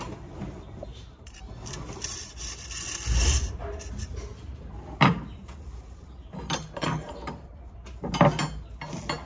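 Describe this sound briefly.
Metal parts of a Kral A12 shotgun being handled and fitted together during assembly.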